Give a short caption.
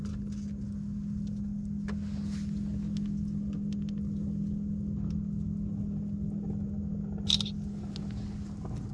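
Wind rumbling on the microphone over a steady low hum, with scattered light knocks and clicks as a small snook is handled and laid on a measuring ruler on a boat deck.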